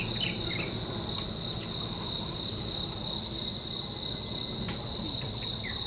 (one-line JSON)
{"title": "金龍山日出平台, 魚池鄉 - birds and Insect sounds", "date": "2016-05-18 06:12:00", "description": "birds and Insect sounds\nZoom H2n MS+XY", "latitude": "23.90", "longitude": "120.91", "altitude": "811", "timezone": "Asia/Taipei"}